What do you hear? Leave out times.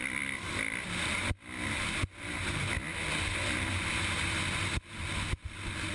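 Motocross bike's engine heard from a camera on the bike, revving up and down repeatedly as it races round the track, its pitch rising and falling again and again.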